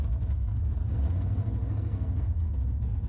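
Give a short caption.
Dodge truck's 440 big-block V8 idling steadily, heard from inside the cab as a deep, even rumble.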